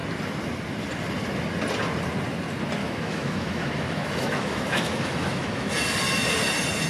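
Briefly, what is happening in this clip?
Freight train wagons rolling over the rails, a steady rumble that grows louder.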